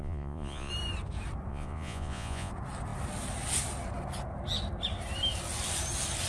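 A few short, arched chirping calls from birds among a flock of foraging chickens, about a second in and again near the end, over a steady low rumble.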